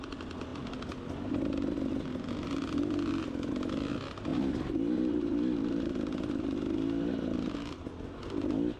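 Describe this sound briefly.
Dirt bike engine running hard, its pitch rising and falling as the throttle is worked.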